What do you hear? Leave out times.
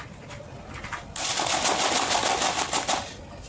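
Embroidery thread drawn through taut fabric on an embroidery frame.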